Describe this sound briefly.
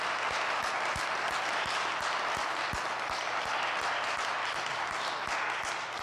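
Congregation applauding.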